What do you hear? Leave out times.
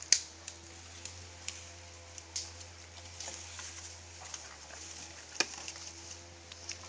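Footsteps and rustling through leafy forest undergrowth, with scattered sharp snaps and cracks of twigs and stems.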